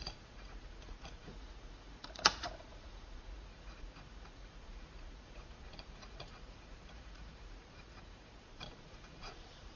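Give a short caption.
Hands handling a micro quadcopter and its small battery connector: scattered clicks and taps.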